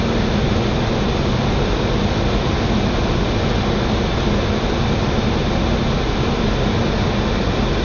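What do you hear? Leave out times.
Steady cockpit noise of a Boeing 737-800 on short final approach: air and engine noise at an even level, with a faint steady low hum underneath.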